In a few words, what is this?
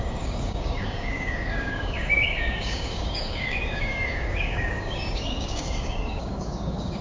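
songbird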